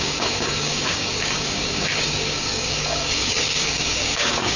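Tomato-cream pasta sauce simmering with a soft, steady sizzle in a frying pan over a gas burner. A few light plastic clicks come from the shaker cap being opened, and two sharper ones sound near the end.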